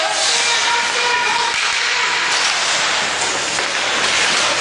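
Voices shouting over steady crowd noise at a game, with two sharp knocks about two seconds apart.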